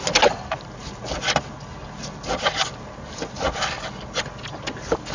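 Large chef's knife sawing strips off a slab of bacon on a wooden cutting board: faint scraping strokes of the blade, with a sharp tap about half a second in.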